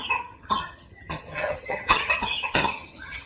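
A metal spoon clinking and scraping in a large pot of gumbo, mixed with short coughs.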